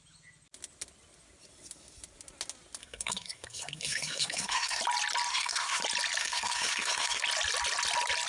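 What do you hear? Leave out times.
Buffalo milk poured into a wide black pan.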